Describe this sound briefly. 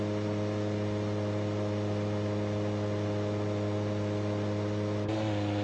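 CFM Shadow microlight's two-stroke engine droning steadily in flight, one even pitched note with many overtones.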